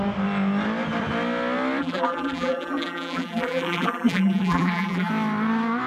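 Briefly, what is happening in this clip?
BMW M3 E30 rally car's S14 four-cylinder engine at high revs, pitch climbing and dropping through gear changes, heard in turns from inside the cabin and from the roadside.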